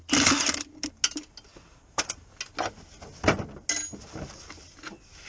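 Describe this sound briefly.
Socket wrench on a long extension being worked on the gearbox bellhousing bolts.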